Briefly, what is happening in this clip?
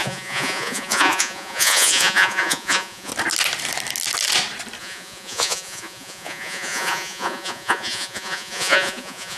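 Hands peeling a seal sticker and unwrapping a paper and plastic package.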